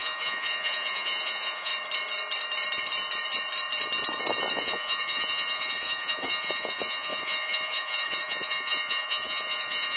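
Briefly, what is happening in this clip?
Level-crossing warning bells ringing rapidly and steadily as the barriers come down.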